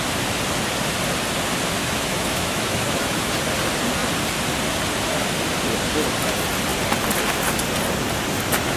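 Steady, even rushing noise, like flowing water, with a few faint ticks over the second half.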